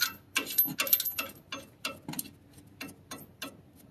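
Light metal clicks and clinks, about three a second, as a nut and washers are turned by hand on a long threaded bolt through a leaf spring shackle bushing. The clicks are louder for the first second and a half, then fainter.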